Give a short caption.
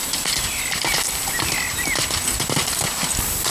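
Hoofbeats of a horse cantering on a wet sand arena.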